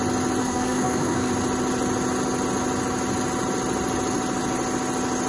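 Richpeace two-head CNC leather sewing machine stitching: a steady mechanical hum with a rapid, even chatter of needle strokes.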